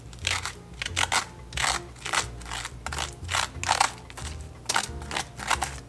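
Metal spoon scraping seeds and stringy pulp out of a halved raw spaghetti squash: short scrapes in an uneven rhythm, roughly two a second.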